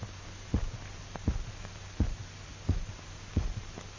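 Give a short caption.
Heartbeat sounding as regular double thumps, lub-dub, about 85 beats a minute: a normal, steady pulse. A low steady hum runs underneath.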